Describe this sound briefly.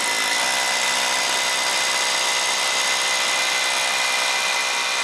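Cordless hammer drill with a large masonry bit marked 12 boring into a concrete block.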